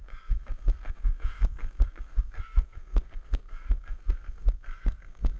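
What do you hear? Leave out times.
A runner's footfalls on a dirt trail, a quick steady beat of thuds picked up by a camera carried on the runner, with a low rumble of movement between steps.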